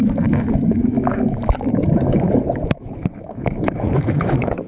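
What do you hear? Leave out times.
Scuba regulator breathing underwater.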